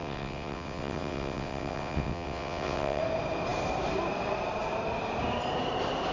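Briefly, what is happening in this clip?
WMATA Metrorail train sounds at a station platform: a steady high-pitched whine.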